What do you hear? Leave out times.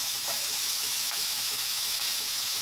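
Bacon sizzling in a hot nonstick frying pan.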